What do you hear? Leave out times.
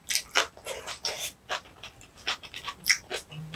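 Close-up eating sounds of spicy green onion kimchi being chewed.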